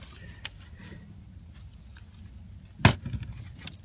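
Knocks and small clicks from a knife and a freshly caught plaice being handled on a plastic cutting board, with one sharp knock about three seconds in, over a steady low rumble.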